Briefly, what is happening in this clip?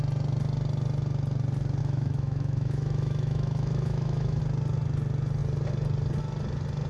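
Motorcycle engine running steadily while riding.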